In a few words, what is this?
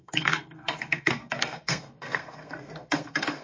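marble run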